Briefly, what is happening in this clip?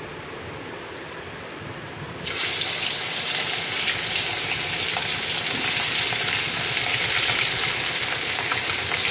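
Surmai fish pieces frying in hot mustard oil in a kadai.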